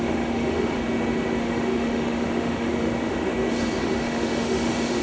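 Steady hum of a powered-up 1995 Mazak SQT15MS CNC turning center while its axes are being referenced (homed). A higher hiss joins about three-quarters of the way through.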